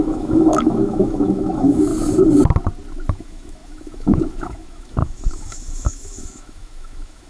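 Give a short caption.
Underwater sound of a scuba diver's exhaled air bubbling out of the regulator in long bursts, with scattered clicks and knocks between them.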